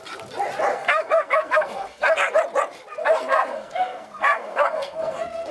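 Shelter puppies yipping and barking in quick high-pitched runs, several short calls a second at times.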